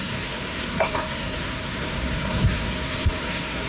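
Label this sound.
bird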